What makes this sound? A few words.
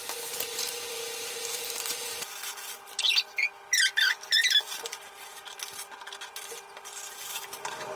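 food packaging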